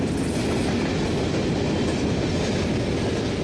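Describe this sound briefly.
Freight cars of a CSX mixed freight train rolling past: a steady noise of steel wheels on rail.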